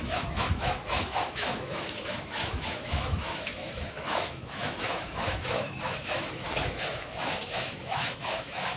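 Bath brush scrubbing a wet, soapy Doberman's coat in short back-and-forth strokes, about two or three a second, faint and even.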